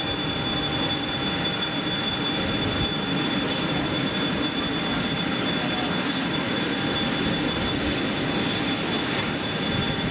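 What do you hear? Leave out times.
Learjet 31A's Honeywell TFE731 turbofan engines running at idle on the ground: a loud, steady jet noise with a high-pitched whine.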